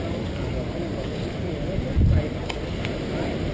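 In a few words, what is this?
bird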